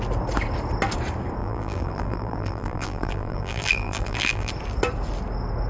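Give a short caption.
Tennis balls struck by rackets and bouncing on a hard court, heard as a series of sharp pops, with quieter shoe scuffs between.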